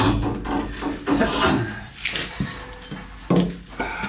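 Rubbing and scraping as parts are handled at the water heater, with one sharp knock about three and a half seconds in.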